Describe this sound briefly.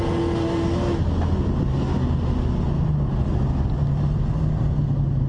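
Bomber-class dirt track race car's engine heard from inside the cockpit.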